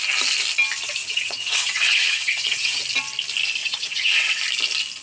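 Hot oil sizzling in a kadai as fried eggs are lifted out with a steel ladle, with frequent clicks and scrapes of the ladle against the pan. The sizzle fades near the end.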